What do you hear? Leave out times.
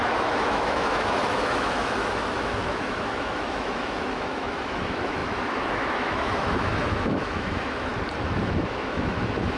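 Wind rushing over an action camera's microphone on a moving bicycle, mixed with road traffic from cars and trucks passing in the next lane.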